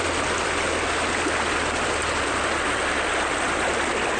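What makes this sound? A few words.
river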